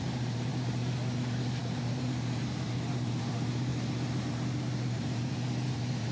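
Top Fuel dragster's supercharged V8 running at a loud, steady idle, holding one even pitch without revving.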